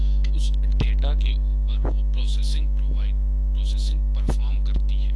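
Loud, steady electrical mains hum at about 50 Hz with a ladder of overtones above it, carried on the recording's audio.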